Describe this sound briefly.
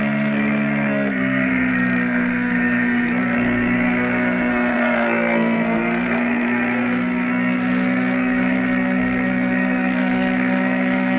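Triumph Street Triple R's three-cylinder engine running hard at high revs on track.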